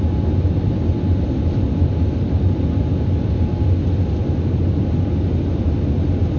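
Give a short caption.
Steady cabin noise of an Airbus A320neo in its climb: a loud, even rumble of the engines and rushing air, with a faint steady whine above it.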